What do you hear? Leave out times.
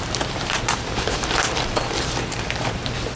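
Nylon fabric and plastic rustling and crinkling as a sewn fabric travel desk is handled, with a few short, sharp crackles scattered through.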